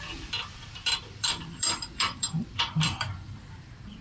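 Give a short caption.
Steel wrench clicking and clinking against the top cap of a motorcycle's telescopic front fork as the cap is worked loose.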